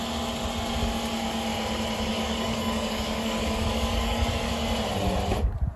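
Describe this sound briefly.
Electric caravan mover's motors whirring steadily while it drives the caravan slowly toward the car's towbar.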